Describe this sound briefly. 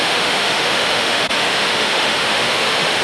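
A volcanic lahar, a rain-triggered mudflow of water, mud and rocks, rushing steadily down a river channel.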